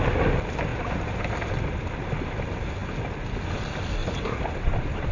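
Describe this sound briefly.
Rockfall from a disintegrating volcanic lava dome: a steady low rumble and rush of tumbling rock and debris, with scattered clacks of falling stones.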